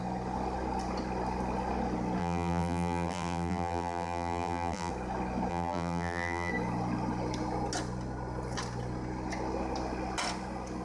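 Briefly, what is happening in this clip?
John Deere mini excavator's diesel engine running steadily, swelling and easing as the hydraulics work the boom and bucket. A few sharp clanks and knocks come now and then.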